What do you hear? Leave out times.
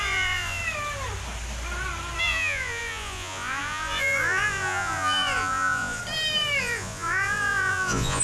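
Domestic cats meowing over and over, a dozen or so rising-and-falling calls, some overlapping from more than one cat.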